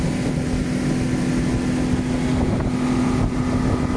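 Motorboat engine running steadily at speed, a constant hum over a heavy low rumble, with wind buffeting the microphone.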